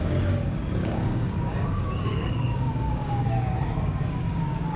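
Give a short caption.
A siren wailing in a repeating cycle.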